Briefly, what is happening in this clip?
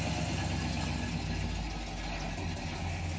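A 1978 Chevrolet K20 pickup's engine running steadily.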